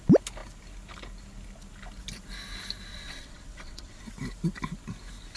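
A person chewing a mouthful of cheeseburger, with small soft wet chewing noises. About a third of a second in there is one brief, loud sound that sweeps sharply upward in pitch.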